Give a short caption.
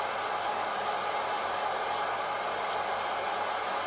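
Kaffelogic fluid-bed coffee roaster running mid-roast: its fan blows hot air up through the beans in the glass roast chamber, a steady, even whoosh with a faint steady hum in it.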